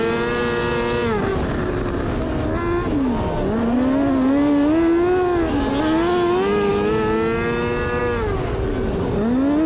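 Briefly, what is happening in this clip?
Micro sprint car's 600cc motorcycle engine racing around a short oval.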